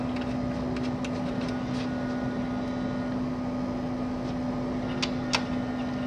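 Steady low electrical hum, with a few faint clicks later on as small screws are set back into their holes in the television's metal chassis.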